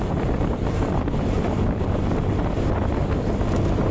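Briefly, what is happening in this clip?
Steady wind buffeting the microphone of a moving vehicle, with a low steady engine hum and road noise underneath.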